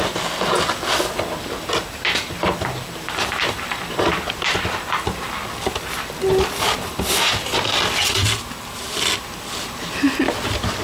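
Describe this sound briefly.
Husky puppy chewing and tearing at a cardboard box.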